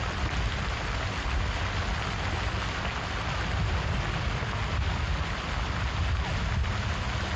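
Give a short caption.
Pond fountain jet, its spray falling back onto the water as a steady splashing hiss, with a low fluctuating rumble underneath.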